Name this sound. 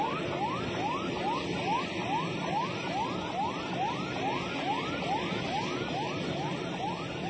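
siren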